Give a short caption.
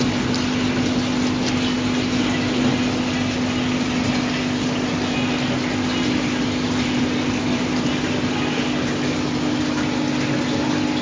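Aquarium pump running with a low steady hum, and water bubbling and splashing in the tank.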